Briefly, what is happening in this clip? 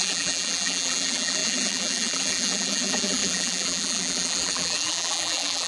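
Rig-mounted electric diamond core drill boring a large hole through a house wall, run dry without its water feed: a steady high-pitched motor whine with the cutting of the bit.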